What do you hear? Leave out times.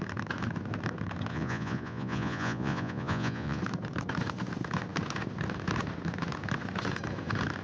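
Ride noise on an alpine mountain coaster: wind buffeting the camera microphone, mixed with the rattle of the sled running on its steel rails.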